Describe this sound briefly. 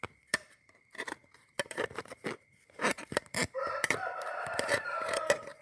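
Perforated metal construction-kit plates and screws clicking and clinking as they are handled and fitted together.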